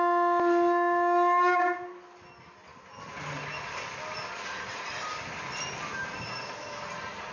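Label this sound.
conch shell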